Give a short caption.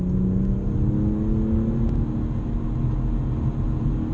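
BMW M240i's 3.0-litre turbocharged straight-six heard from inside the cabin: a steady road and tyre rumble while cruising.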